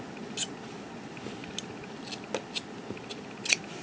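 Scissors snipping a yarn tail close to a crocheted piece: several faint, short, sharp snips and clicks, the loudest near the end.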